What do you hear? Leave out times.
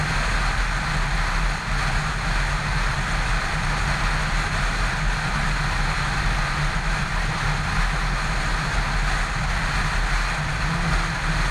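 Yamaha FZ6 motorcycle cruising at steady highway speed: a constant rush of wind and road noise over the even, low drone of its inline-four engine.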